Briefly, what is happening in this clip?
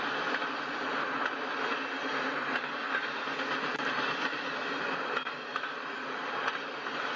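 Autorack freight cars rolling past: a steady noise of steel wheels on rail, with a few faint clicks scattered through it.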